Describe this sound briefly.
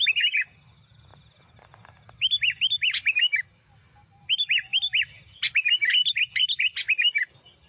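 Sooty-headed bulbul calling in short bursts of quick, chattering notes.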